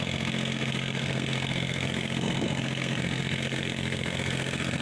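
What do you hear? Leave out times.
Fishing boat's engine running steadily at a constant pitch, a low even drone with no change in speed.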